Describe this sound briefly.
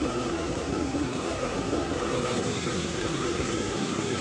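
Tunnel car wash machinery running.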